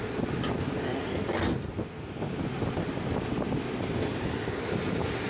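1972 Chevrolet Caprice's rebuilt 400 small-block V8 idling steadily, with a light click about half a second in and a sharper clunk about one and a half seconds in as the hood is unlatched and raised.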